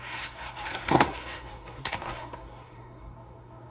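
A page of a large, thick book being turned by hand: the paper rustles and slides, with a soft thump about a second in as the page comes down and a lighter one a second later.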